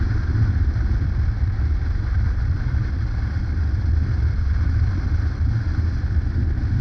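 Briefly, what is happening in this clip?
Yamaha Ténéré motorcycle cruising at steady speed on a paved road: a constant low rumble of wind buffeting the microphone over engine and tyre noise, with no change in pace.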